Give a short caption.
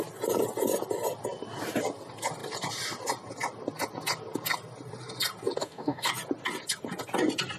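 Close-miked mukbang eating sounds: wet chewing and small clicks of chopsticks and food.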